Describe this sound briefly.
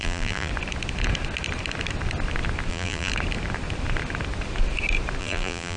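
Rain pattering on the kayak and the camera: a dense, irregular crackle of drops over a steady low rumble of wind on the microphone.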